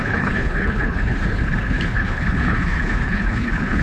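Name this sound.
model locomotive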